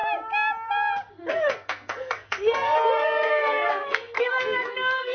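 Women's high-pitched excited cries and squeals, with quick hand clapping about a second in and again near the end.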